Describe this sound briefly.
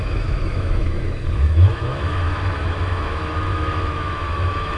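Snowmobile engine and track running hard with a high whine, heard from on board the sled.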